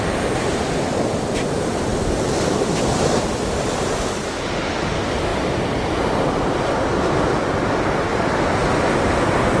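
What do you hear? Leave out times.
Ocean surf breaking and washing on a sandy beach: a steady rushing noise, with some wind on the microphone.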